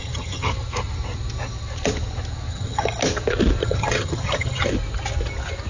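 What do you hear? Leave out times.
A Labrador lapping water from a plastic basin, with scattered short wet clicks and splashes.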